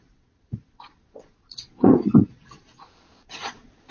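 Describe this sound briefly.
Soft handling noises: crumpled paper crinkling and rustling on a tabletop in short bursts among small clicks.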